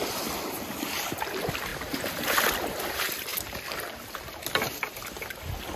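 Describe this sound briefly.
Legs wading through a shallow, fast river riffle: water sloshing and splashing irregularly over the steady rush of the current.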